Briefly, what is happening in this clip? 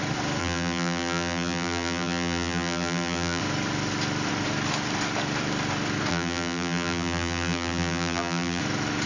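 Case tracked excavator's diesel engine running steadily as it works a demolition debris pile, with a few sharp cracks and knocks of breaking wood and rubble scattered through.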